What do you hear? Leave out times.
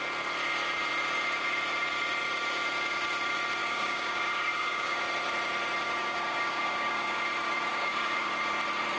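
CNC wood-turning lathe running, its spindle spinning a wooden baseball-bat blank while the cutter shaves it. It makes a steady machine whine of several tones over a hiss of cutting.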